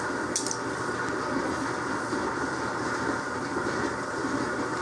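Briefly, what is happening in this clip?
Steady mechanical rumble with a continuous rattle from a running machine.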